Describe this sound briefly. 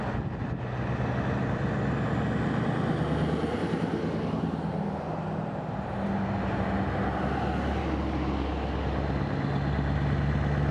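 Heavy trucks passing close by one after another, their diesel engines running and tyres rolling on the road.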